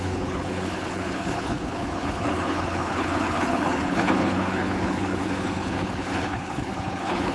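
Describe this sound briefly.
Diesel engines of tracked excavators and a bulldozer working in the cutting below. They make a steady low hum, with engine notes that shift in pitch as the machines load up and move.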